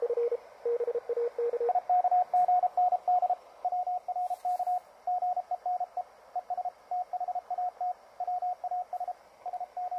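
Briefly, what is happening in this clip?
Receiver audio of a home-built 40-meter direct-conversion QRP transceiver: Morse code signals keyed on and off over band hiss, their beat-note pitch changing as the dial is tuned across the band.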